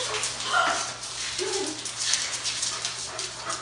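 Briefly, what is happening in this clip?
A dog whining and giving short yips and woofs in quick, broken calls during play.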